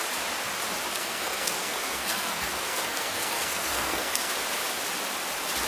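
Steady splashing and churning of pool water from water polo players swimming and fighting for the ball, with a few faint knocks.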